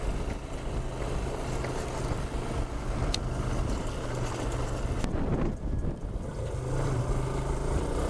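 A motorcycle riding along the road, its engine and the rush of wind making a loud, steady low rumble.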